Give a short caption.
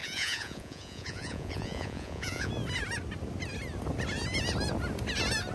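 A flock of seagulls calling over one another, many short high cries overlapping, as the gulls crowd in to be fed.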